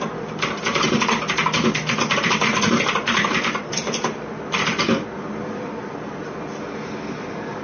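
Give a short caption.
Typing on a mechanical keyboard.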